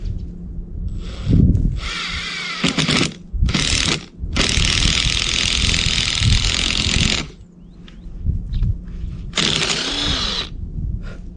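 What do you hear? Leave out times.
Cordless Ryobi drill with a wood bit boring into a birch trunk.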